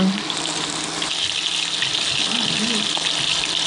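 Meat sizzling steadily on the hot domed grill plate of a combination hot pot and grill.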